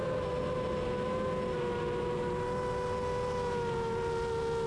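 Long-range FPV quadcopter's brushless motors and propellers whining steadily over wind rush, the pitch slowly falling as the throttle eases.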